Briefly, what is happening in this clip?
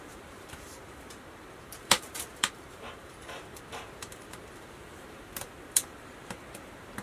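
Firewood crackling and popping in a Winnerwell steel tent stove: irregular sharp clicks over a steady low hiss.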